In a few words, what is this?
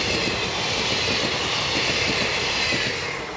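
train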